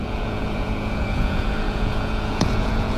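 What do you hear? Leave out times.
Honda Ruckus scooter's 49cc four-stroke single-cylinder engine running steadily.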